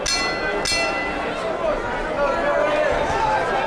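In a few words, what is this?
bell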